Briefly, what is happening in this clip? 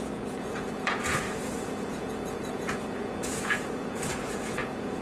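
Scattered light clicks and knocks.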